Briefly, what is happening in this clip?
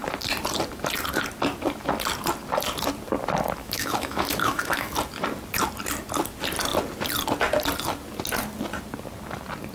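Crunching and chewing of a deep-fried corn dog coated in potato cubes, picked up close by a clip-on microphone.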